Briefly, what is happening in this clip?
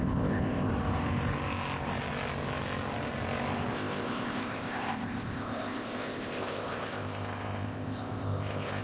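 A pack of IMCA hobby stock race cars running at speed, several engines going at once in a steady, loud mix.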